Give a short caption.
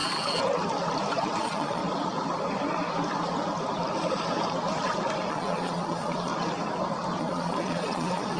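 Steady, even outdoor background noise with no distinct events.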